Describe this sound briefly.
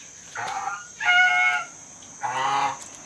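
White domestic geese honking.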